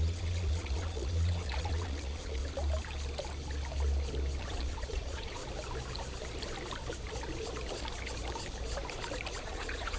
Xipu Rd., Guanshan Township - Near the railway level crossing
The sound of water, Traffic Sound, Near the railway level crossing, Train traveling through
Guanshan Township, Taitung County, Taiwan, September 2014